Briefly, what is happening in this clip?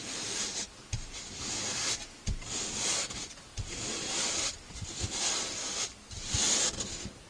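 Palms rubbing and smoothing muslin grille cloth down onto a glued accordion grille.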